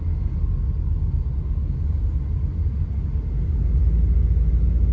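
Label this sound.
car interior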